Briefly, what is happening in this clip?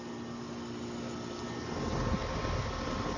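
Goodman heat pump's outdoor unit running.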